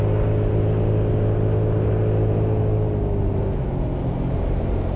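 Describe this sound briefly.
Motorbike engine running steadily while riding.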